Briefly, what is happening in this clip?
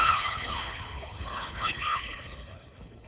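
Girls' volleyball team shouting high-pitched calls during a digging drill in a gymnasium, with thuds of the volleyball off forearms and the floor.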